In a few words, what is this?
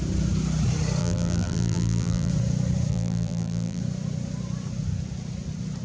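motor vehicle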